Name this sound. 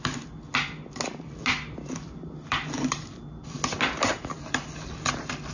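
chopsticks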